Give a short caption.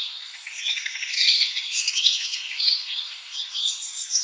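Small songbirds singing in a continuous chorus of high chirps and trills.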